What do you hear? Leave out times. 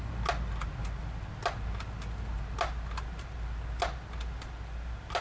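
Daisy PowerLine 901 multi-pump air rifle being pumped to charge it for the next shot.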